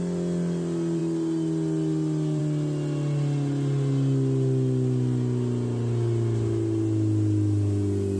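Turbocharged Suzuki Hayabusa inline-four running on a motorcycle dyno, its engine speed falling slowly and steadily as it winds down on the rollers.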